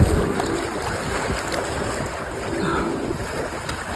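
Sea waves washing on a beach with wind buffeting the microphone, and a faint steady motor hum underneath.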